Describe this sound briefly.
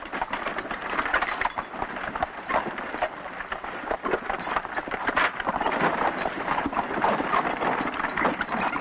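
Horse-drawn chuck wagon rumbling and rattling along a rough trail, with many irregular knocks and clatters over a continuous rumble.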